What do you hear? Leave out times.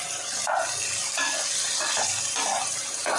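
Cut vegetables (potato, cauliflower, onion) sizzling in a nonstick kadai while a wooden spatula stirs them, with irregular scrapes and taps of the spatula against the pan over a steady sizzle.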